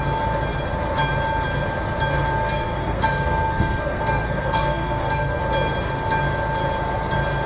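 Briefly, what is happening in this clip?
Level-crossing warning bell of AŽD 71 signals ringing steadily with evenly repeated strokes, warning that a train is approaching.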